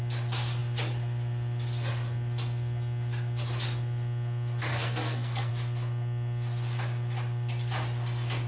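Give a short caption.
Steady loud hum of two 150 kVA electrical transformers, one deep tone with a stack of overtones above it. Scattered clicks and knocks of a ground wire and tools being handled inside a switchgear panel sound over it.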